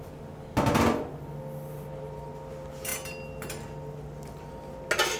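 Pork ribs going into a stainless steel pot: a short loud clatter about a second in, then fainter clinks and scrapes of a utensil against the pot around three seconds and again near the end.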